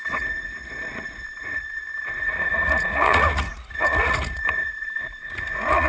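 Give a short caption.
Electric RC rock crawler's motor and gears whining in bursts as the throttle is worked, the pitch rising and falling with speed, with short quiet pauses when it stops. Heard from a camera mounted on the truck itself, so the drivetrain is close and loud.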